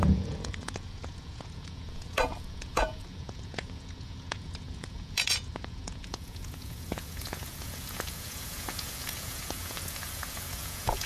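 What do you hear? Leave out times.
A few sharp clicks and knocks.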